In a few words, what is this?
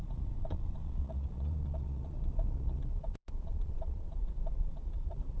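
turn signal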